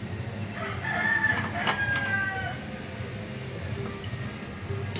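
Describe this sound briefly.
Scattered sharp metal clicks and knocks as a wrench tightens the bolt of a motorcycle's rear brake torque arm.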